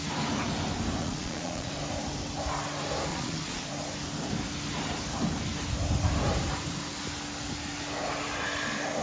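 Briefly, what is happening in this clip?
Pressure washer lance spraying water onto a car wheel and tyre.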